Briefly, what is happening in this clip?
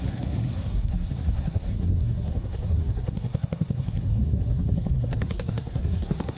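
Boeing CH-47 Chinook tandem-rotor helicopter running, a fast low beat of rotor blades with a thin steady high whine over it.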